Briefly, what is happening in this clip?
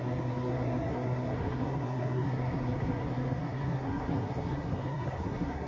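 A motor vehicle's engine droning steadily as it drives.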